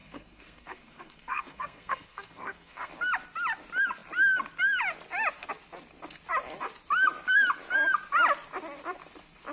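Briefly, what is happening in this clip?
Nursing newborn puppies squeaking and whimpering, in several runs of short, arched, high squeaks, over a steady patter of small suckling and shuffling clicks.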